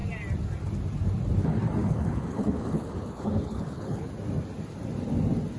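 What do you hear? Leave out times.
Rolling thunder over pouring rain.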